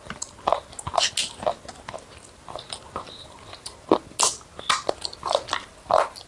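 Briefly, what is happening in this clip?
A person biting into and chewing a hard, ice-cream-coated treat: irregular sharp crunches with chewing between them.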